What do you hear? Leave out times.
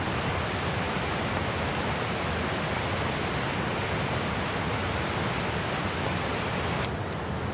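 Steady, even rush of water noise: rain on the tent and a fast-flowing river.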